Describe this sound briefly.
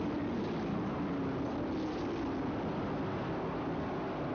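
A field of race trucks running at speed around a short oval track, the engines of the pack droning together with their pitch rising and falling as the trucks go through the turns and past.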